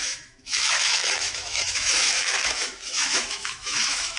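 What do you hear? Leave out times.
Clear plastic wrapping being pulled and crumpled by hand off metal parts, a continuous run of rustling in quick, uneven bursts with brief pauses.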